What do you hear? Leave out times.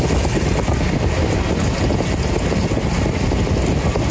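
Kitchen faucet spray pouring into a metal pot of raw rice, a steady splashing rush of water as the rice is rinsed.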